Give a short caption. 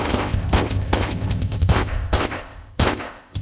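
Rapid, sustained gunfire in a film shootout: dense volleys of pistol and long-gun shots following close on one another.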